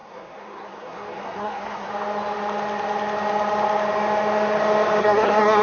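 A train approaching on an electrified main line, growing steadily louder, with a steady low hum and several higher steady tones above it.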